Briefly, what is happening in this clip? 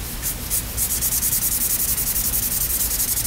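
Yellow colouring pen scratching back and forth on paper as an area is shaded in with quick strokes.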